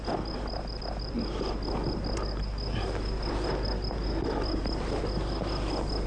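A cricket chirping in a fast, even pulse throughout, with faint scattered snips and rustles of scissors trimming wool from a sheepskin.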